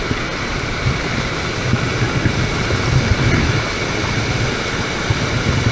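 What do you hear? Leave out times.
Steady rush of a rocky gorge stream, with a few faint soft knocks.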